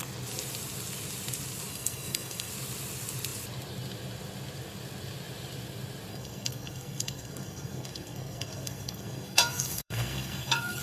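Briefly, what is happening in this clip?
Kuzhi appam batter and oil sizzling steadily in the wells of an aluminium kuzhi paniyaram pan as the appams fry.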